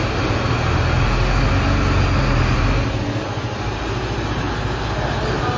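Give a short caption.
Steady low rumbling background noise with a constant hum underneath.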